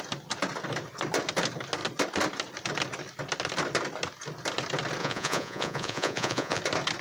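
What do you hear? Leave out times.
Steady rain falling close by: many separate drops strike as quick, irregular ticks over a soft hiss.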